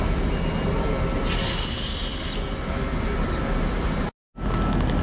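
Steady low rumble of trains standing at a station platform. About one and a half seconds in, a loud hiss of air with a whistle falling in pitch lasts about a second, typical of a train's air brakes releasing. The sound cuts out for a moment near the end.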